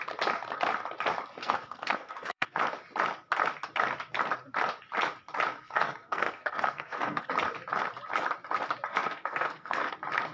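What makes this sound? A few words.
clapping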